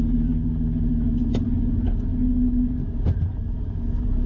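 Autozam AZ-1's mid-mounted 657 cc turbocharged three-cylinder engine idling with a steady drone, heard from inside the cabin. A couple of sharp clicks come about a second and a half and about three seconds in.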